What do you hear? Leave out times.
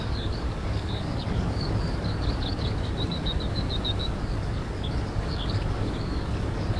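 Small birds chirping in quick, high, repeated notes over a steady low rumble of wind on the microphone.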